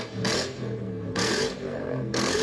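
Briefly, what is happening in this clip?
A Range Rover V8 running through a newly fitted stainless-steel exhaust, very loud.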